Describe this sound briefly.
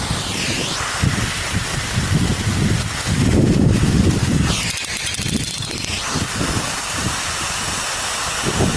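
Oxyacetylene torch with a number 6 rosebud heating tip burning with a steady loud hiss, its flame playing on steel to soften it for bending.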